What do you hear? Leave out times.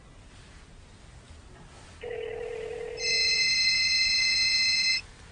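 Phone keypad tones: about seven short two-note beeps as a number is dialed.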